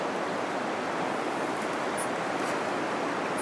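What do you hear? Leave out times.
River water rushing over shallow rapids, a steady, even rush.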